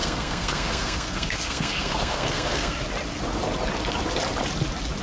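African savanna elephants at a shallow river pool: soft splashing and sloshing of water with scattered small clicks, and a few faint high chirps about midway.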